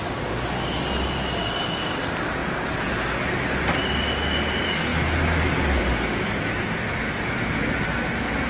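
Steady, loud street noise of traffic and running engines, with a deep engine rumble swelling about a second in and again from about four to six seconds. Two brief thin high tones sound over it, about a second in and again about four seconds in.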